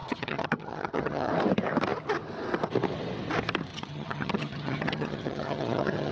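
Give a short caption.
Skateboard wheels rolling over the concrete of a skatepark bowl, a steady rolling noise broken by frequent sharp clacks and knocks of boards and trucks striking the concrete and coping.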